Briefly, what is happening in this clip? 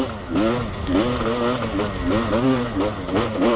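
Honda CR500 single-cylinder two-stroke motocross engine raced hard, heard close up from an onboard camera.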